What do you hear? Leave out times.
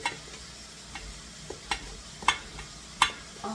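Cheese grated by hand on a stainless steel box grater over a metal bowl.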